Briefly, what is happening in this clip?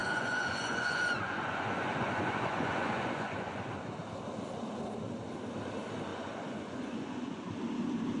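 Rhaetian Railway narrow-gauge electric passenger train running steadily on the rails.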